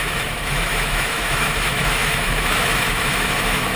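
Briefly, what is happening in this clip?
Yamaha WR125's single-cylinder four-stroke engine running at road speed, mixed with wind and road noise on the camera.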